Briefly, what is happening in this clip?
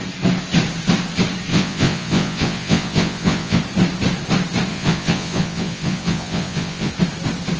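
German Class 52 steam locomotive 52 7596, a two-cylinder freight engine, working under steam.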